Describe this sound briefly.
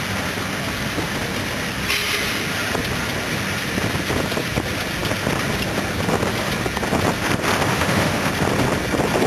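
1934 Aveling & Porter AD class steam road roller running as it moves across the grass, under a steady rushing noise.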